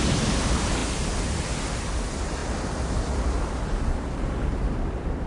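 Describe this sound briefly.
Strong wind rushing, a gust that surges in just before and slowly eases off, with a deep rumble of wind underneath.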